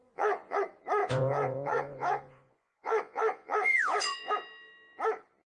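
A dog barking in quick short barks, about three a second, with a short pause near the middle. Over the barks there are added effect tones: a sharp hit with a held tone about a second in, and a falling glide into held tones about four seconds in.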